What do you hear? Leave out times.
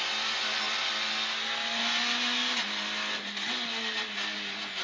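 Citroën C2 R2 Max rally car's four-cylinder engine running hard at high revs, heard from inside the cabin.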